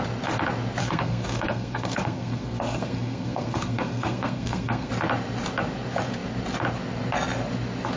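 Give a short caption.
Chef's knife chopping walnuts on an end-grain wooden cutting board.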